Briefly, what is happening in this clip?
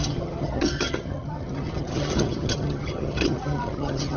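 Busy commercial kitchen background: a steady low hum with faint chatter, and a few sharp clicks and plastic rustles as a plastic salad container, a plastic bag and disposable gloves are handled.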